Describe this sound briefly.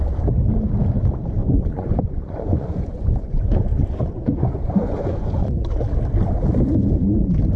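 Wind buffeting the microphone over water splashing and sloshing around a wooden rowboat being rowed with oars.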